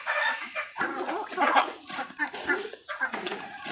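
Domestic chickens clucking: a series of short calls from a small flock as they feed.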